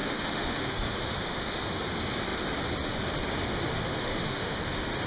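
Steady wash of Lake Michigan waves breaking on a stony beach.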